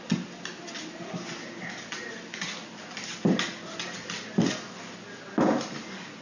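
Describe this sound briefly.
Scattered light clicks and knocks of a small dog's paws and a rag toy on a ceramic tile floor as the dog twirls and shakes the toy.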